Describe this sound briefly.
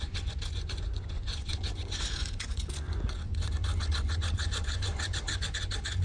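Strip of fine emery cloth drawn rapidly back and forth, shoeshine-style, around the hook of a side-by-side shotgun's barrels, polishing the hook's bearing surface smooth after fitting.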